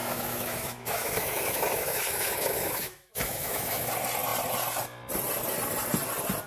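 Handheld steam cleaner jetting steam onto a gas stovetop burner in a loud, steady hiss with a low hum underneath, cutting out briefly four times.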